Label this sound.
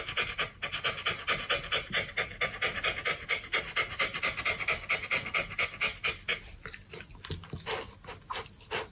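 dog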